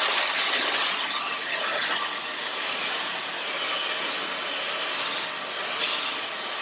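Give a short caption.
Dyson V11 Torque cordless vacuum running in handheld mode, switching on abruptly with a steady rushing motor noise and a faint high whine, its stiff-bristle brush tool worked over a fabric sofa cushion. It is running on its normal power setting, not Boost, and the suction is not very hard at all.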